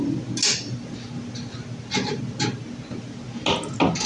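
A few small, sharp metallic clicks as a wire's push-on connector is worked loose and pulled off a heating-element terminal on the sheet-metal back of an electric oven. The loudest click comes near the end.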